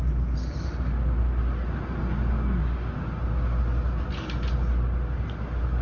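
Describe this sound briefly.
A Southeastern Class 465 Networker electric multiple unit, heard from inside the carriage, running at speed with a steady low rumble of wheels on track.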